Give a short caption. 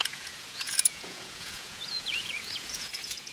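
Birds chirping in the background.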